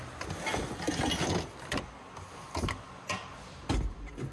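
A few separate sharp clicks and knocks of things being handled, with a heavier, deeper thump near the end.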